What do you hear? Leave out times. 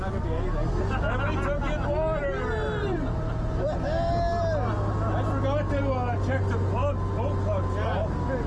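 Sherp amphibious ATV's engine running with a steady low drone, its note shifting a couple of times, under voices talking.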